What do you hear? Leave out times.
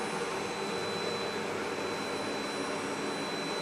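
Industrial robot arm's high-speed milling spindle running with a steady high whine as its cutter carves white polystyrene foam, over a steady low hum.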